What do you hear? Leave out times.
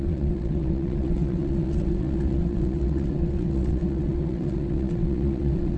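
Jet airliner cabin noise during a slow taxi: the engines run at a steady low setting, giving a constant hum with a low rumble underneath.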